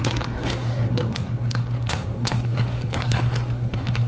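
Plastic cheese packet crinkling with scattered faint crackles as it is handled and tipped out over a bowl, over a steady low hum.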